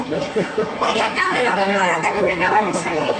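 Several people talking over one another in lively chatter, in a large, reverberant room.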